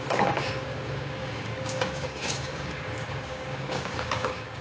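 A hand pressing cooked rice down in a metal pot: soft rustling with a few light knocks against the pot, over a steady low hum.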